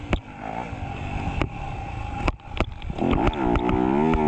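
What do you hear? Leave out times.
Dirt bike engine riding a motocross track.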